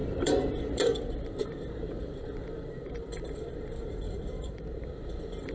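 Two sharp metallic clanks about half a second apart, then a lighter click, as fire hose and its metal gear are handled on the back of a fire engine, over the steady low hum of the engine running.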